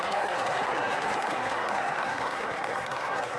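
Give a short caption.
An audience applauding.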